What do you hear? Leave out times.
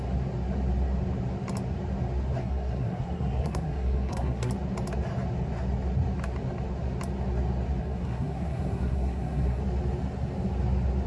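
Laptop keyboard keys and a computer mouse clicking.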